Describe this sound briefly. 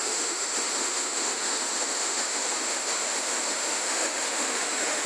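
Small mountain waterfall and stream cascading over rocks: a steady rush of water.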